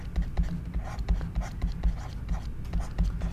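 Pen stylus scratching and tapping on a drawing tablet as words are hand-written, a run of short faint ticks and strokes.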